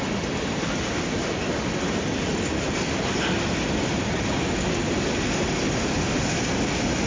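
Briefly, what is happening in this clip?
Freight train passing.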